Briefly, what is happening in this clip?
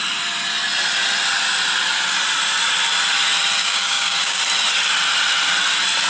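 Upright bagless vacuum cleaner running on carpet.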